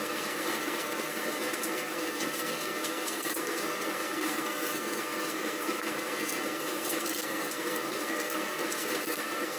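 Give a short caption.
A steady small-motor hum, unchanging throughout, with faint light scratching and ticks over it.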